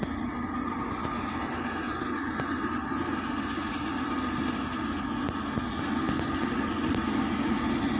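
Chesapeake and Ohio J3a 4-8-4 steam locomotive No. 614 approaching with a passenger train: a steady rumble that grows slightly louder, with a few sharp clicks in the second half. It is heard through a TV speaker, recorded off the screen.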